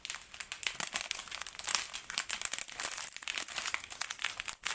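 Strip of clear plastic packets of diamond-painting drills crinkling as it is handled and drawn along, a dense, continuous run of crackles.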